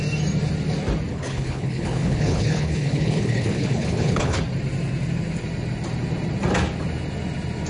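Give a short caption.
Autocar ACX rear-loader garbage truck's diesel engine running loudly.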